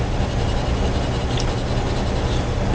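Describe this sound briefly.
Colored pencil scratching softly on paper as it shades in a drawing, faint over a steady low hum.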